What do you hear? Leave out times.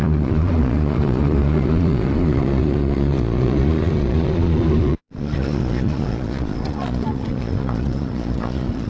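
Wind rumbling on the microphone over choppy water.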